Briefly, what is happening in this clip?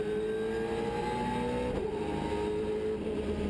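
VZ Holden V8 Supercar's V8 engine at racing speed, heard from inside the cabin.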